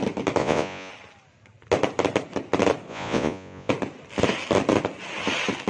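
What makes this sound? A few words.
fireworks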